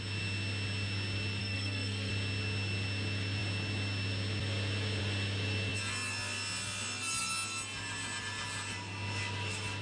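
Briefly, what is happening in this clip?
Table saw running with a steady motor whine while its blade rips long wooden boards.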